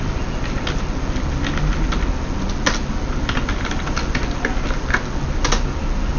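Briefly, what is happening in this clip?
Computer keyboard typing: irregular keystroke clicks as short commands are entered.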